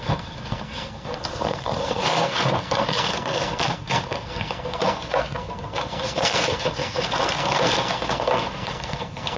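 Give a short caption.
Thin clear plastic blister packaging being handled and turned over in the hands, crackling and clicking irregularly.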